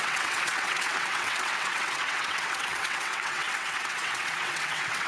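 An audience applauding steadily, many people clapping at once, for a candidate walking onto the stage.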